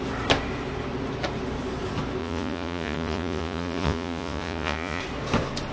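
A steady machine hum, with a few sharp knocks as a batch of hot candy-cane candy is thrown over a wall hook and pulled by hand; the loudest knock comes about half a second in.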